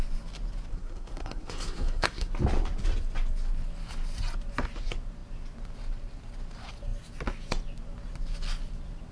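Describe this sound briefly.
Stiff paper calendar cards being leafed through and handled by hand: irregular short rustles and light taps.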